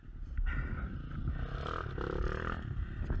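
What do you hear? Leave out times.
Beta 300RR two-stroke dirt bike engine running on a trail ride, with a couple of sharp knocks and some clatter from the bike over rough ground.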